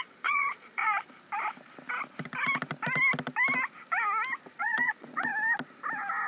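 Young bulldog puppy whimpering and crying in a rapid run of short, high, wavering cries, about two a second.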